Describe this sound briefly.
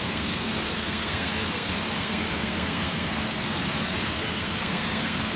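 Soybean cleaning line running: air-screen cleaner, gravity separator and destoner machinery giving a steady, loud rushing noise with a low hum underneath.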